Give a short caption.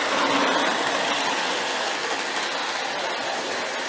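Lionel GP-20 O-gauge diesel model locomotive running on three-rail track: its electric motor and gears whirring and its wheels rumbling on the rails.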